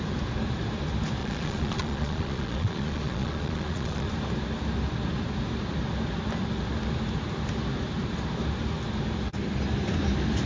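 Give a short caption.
Steady cabin air-conditioning and ventilation noise inside an Embraer 190 airliner parked at the gate before departure, with a constant low hum and an occasional faint click.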